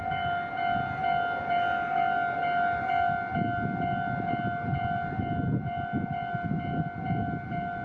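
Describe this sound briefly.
Japanese level-crossing alarm ringing steadily in its repeating two-tone pattern, signalling a train at the crossing.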